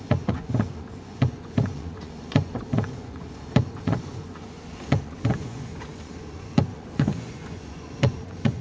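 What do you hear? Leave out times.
Repeated clicking knocks (kletek-kletek) from under the steering column of a 2019 Toyota Rush as the steering wheel is turned from lock to lock, over a steady engine idle.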